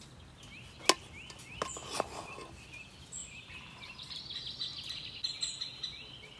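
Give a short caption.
Birds singing and chirping on and off over quiet outdoor background noise.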